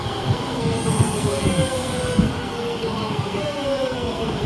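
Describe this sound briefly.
West Midlands Railway Class 323 electric multiple unit running along the line as it slows. Its traction motors whine in several tones that fall in pitch, over a wheel and rail rumble that starts loud and fades.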